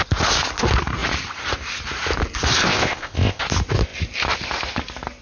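Irregular footsteps rustling through grass close to the microphone, stopping shortly before the end.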